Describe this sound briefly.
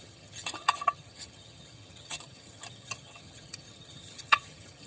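Small knife cutting a potato held in the hand, a scatter of short scrapes and clicks, with one sharp click louder than the rest late on.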